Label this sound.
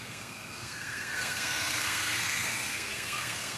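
RC airplane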